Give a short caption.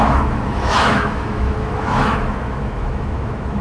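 Car driving through city traffic: a continuous low rumble of engine and road.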